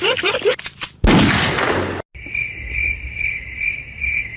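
A sudden loud bang about a second in that dies away over about a second, followed by steady, high cricket chirping pulsing about three times a second.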